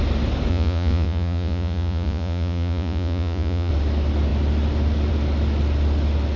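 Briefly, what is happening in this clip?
Vans RV light aircraft's piston engine and propeller droning steadily inside the cockpit during approach and landing.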